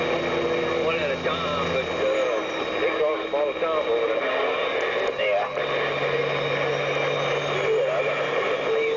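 Inside a Peterbilt truck's cab on the move: the diesel engine and road noise drone steadily, the engine note shifting a couple of times, with a faint high whistle that falls away and later rises again.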